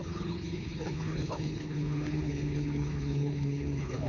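A steady low engine hum that slowly drops in pitch.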